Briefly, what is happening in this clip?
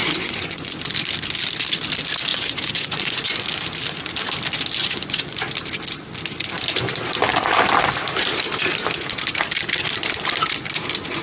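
Close-miked crinkling, crackling and clicking of makeup packaging and tools being unwrapped and handled, dense and fast for most of the time.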